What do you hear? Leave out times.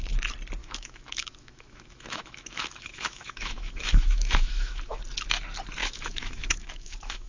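Close-miked eating of Toowoomba spaghetti.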